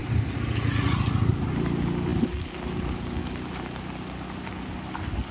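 Light rain on an umbrella during a walk, under a steady low rumble, with a low engine hum of a passing motor vehicle swelling and then falling away about one to three seconds in.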